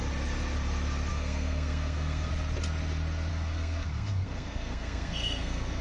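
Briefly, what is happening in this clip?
Motor vehicle engine running loud and steady close by.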